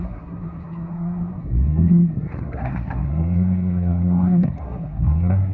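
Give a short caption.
Jeep Grand Cherokee engine revving up and dropping back in repeated bursts as it crawls over rocks, with scattered knocks and scrapes from the tyres and underside against the rock.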